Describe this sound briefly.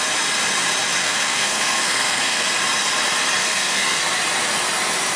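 Standing steam locomotive hissing steadily, with steam escaping low beside its cylinders.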